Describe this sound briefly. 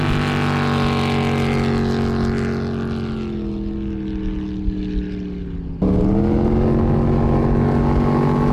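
Junkyard LS-swapped 5.3 V8 in a small speedboat running at high revs.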